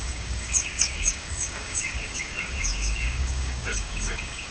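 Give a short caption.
Small birds chirping from a tablet's small speaker: many short, very high chirps in quick runs with brief pauses.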